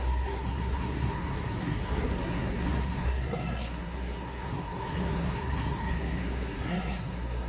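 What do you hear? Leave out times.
Mercedes-Benz MB-trac 1300's six-cylinder turbo diesel running under way, heard from inside the cab: a steady low rumble with a high whine that wavers in pitch.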